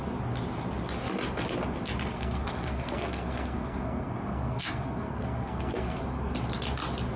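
Hand-wrapping of small gifts: scattered rustling and crinkling of the wrapping with a few sharp clicks, the loudest about 1 seconds in and again near the middle, over a steady low hum.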